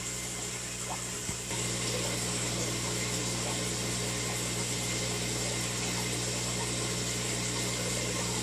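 Aquarium filter pump running, a steady hum under the sound of moving water, a little louder from about one and a half seconds in.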